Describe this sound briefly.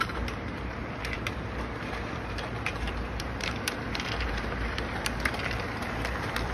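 Electric model train running on its track.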